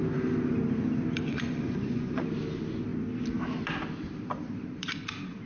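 Small metal instruments clicking and clinking against a tabletop as they are picked up and set down: about seven sharp separate clicks. Under them runs a low steady drone that slowly fades.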